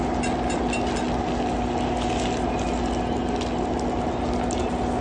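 Sticky chocolate-coated biscuit mixture being scooped from a pan into a glass dish, giving faint scattered wet clicks and squelches over a steady background hum.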